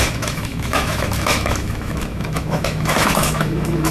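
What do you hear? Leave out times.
Cardboard headphone box being handled and opened: irregular sharp taps, scrapes and rustles as the flaps are worked and the inner box slides out, over a low steady hum.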